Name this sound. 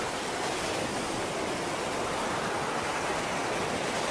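ocean waves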